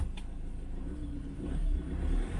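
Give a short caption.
Vehicle cabin noise while driving.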